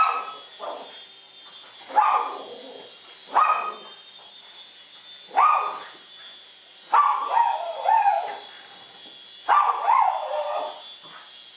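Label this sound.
dog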